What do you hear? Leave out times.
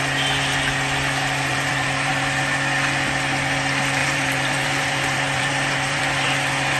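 A drain-cleaning machine running with a steady hum while dirty water pours out of a drain pipe into the pit below as the line is worked through the blockage.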